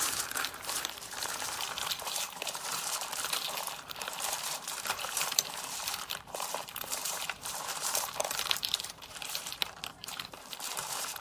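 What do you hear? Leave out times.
Hands stirring and sifting a heap of folded paper lucky stars, plastic dice and small plastic and foam toys: continuous crinkling and rustling with many small clicks and rattles.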